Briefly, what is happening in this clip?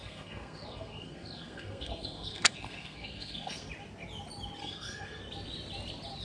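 Birds chirping and calling throughout.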